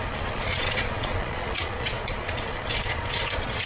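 Light clicks and crinkles of a thin aluminium foil pie tin as fingers press pastry lattice strips down onto its rim. The clicks come irregularly, the sharpest about two seconds in and several in quick succession near the end.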